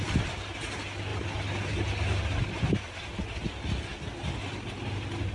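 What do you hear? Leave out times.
Steady low hum of background noise.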